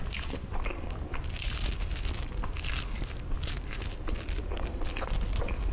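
Close-miked eating sounds: wet bites and chewing of a soft chocolate cream dessert, mixed with brief crinkles of the aluminium foil wrapped around it.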